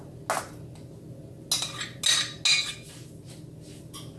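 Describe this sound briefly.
Metal spoon clinking and scraping against a small ceramic dish in an irregular run of clinks as butter is spooned onto baklava pastry.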